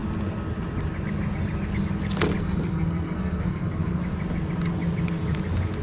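A steady low mechanical hum from the bass boat, with a faint, even ticking and one sharp click about two and a half seconds in.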